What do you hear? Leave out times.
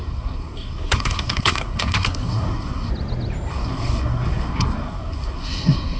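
Computer keyboard typing.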